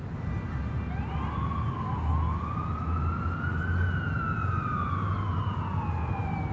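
Emergency vehicle siren wailing: its pitch glides slowly up to a peak and back down over several seconds, then starts to rise again near the end. It plays over a steady low rumble of street traffic.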